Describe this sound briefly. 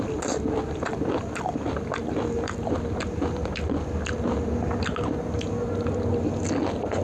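Crisp, hollow fried pani puri shells crunching as they are bitten, with chewing in between: a dense, irregular run of crackly crunches.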